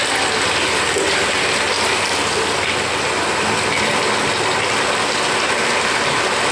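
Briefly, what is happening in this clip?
Arvi (taro root) curry sizzling steadily in a nonstick pan on the stove, with a silicone spatula stirring through the thick gravy and giving a few light scrapes.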